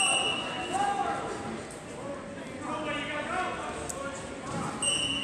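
Voices and shouting echoing in a large sports hall, with two high squeaks about a second long each, one at the start and one about five seconds in.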